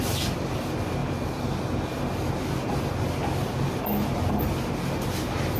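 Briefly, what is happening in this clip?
Whiteboard duster rubbing across a whiteboard, wiping off marker writing, faint and steady.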